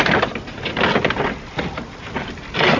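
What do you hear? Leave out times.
Plastic front bumper cover of a Ford Focus ST being pulled and worked free by hand, giving short irregular bursts of creaking, scraping and clicking as it shifts on its clips.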